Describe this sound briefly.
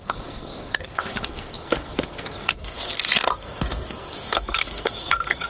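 A hatchet chopping kindling on a wooden stump: many sharp chops and cracks of wood splitting, at an uneven pace with short clusters of quick strikes.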